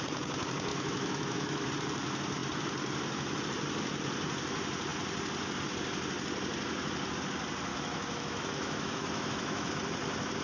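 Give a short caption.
Yanmar TF105R single-cylinder diesel engine running steadily, driving a belt-driven twin-cylinder piston air compressor pump, with a fast even pulsing beat.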